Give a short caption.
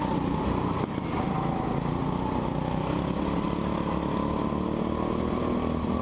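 Go-kart engine at full throttle, heard from the driver's seat.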